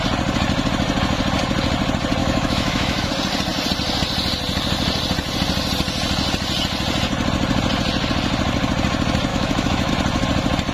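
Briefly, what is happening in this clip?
A belt-driven circular saw runs steadily on its stationary engine. The big blade rips planks of waru (sea hibiscus) wood, and the cutting hiss rises over the engine several times as the wood is fed through.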